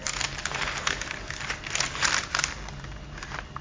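Baking paper crinkling as it is gripped and handled around a plate, in quick irregular rustles for about the first two and a half seconds, then quieter.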